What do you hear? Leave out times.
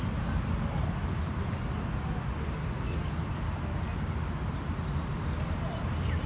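Steady low outdoor rumble.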